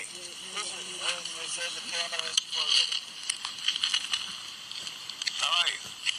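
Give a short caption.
A spirit box sweeping through radio stations, played through a small X-mini capsule speaker: a steady hiss of static broken by short, chopped-up fragments of voices and clicks.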